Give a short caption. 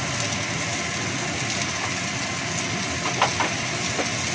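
Sliced onion and chilies sizzling in a nonstick wok while a wooden spatula stirs them, with a few light knocks of the spatula against the pan.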